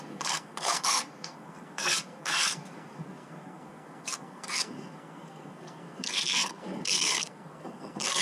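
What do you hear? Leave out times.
Steel brick trowel scraping wet mortar as facing bricks are bedded and the squeezed-out mortar is cut off the joints.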